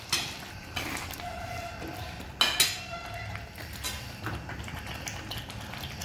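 Metal ladle and utensils clinking and scraping against a metal kadhai as boiled peas go into the cooked masala gravy: a few sharp knocks, the loudest pair about two and a half seconds in, over a faint steady simmer.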